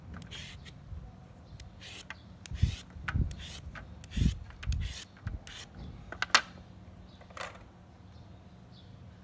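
Vegetable peeler scraping the skin off a raw potato in short, irregular strokes, with a sharp click near six and a half seconds in; the scraping stops about seven and a half seconds in.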